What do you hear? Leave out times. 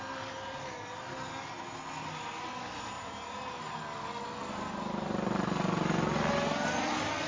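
Radio-controlled scale Bell 206 JetRanger helicopter in flight: its model gas turbine whines steadily over the rotor noise, the pitch drifting slightly.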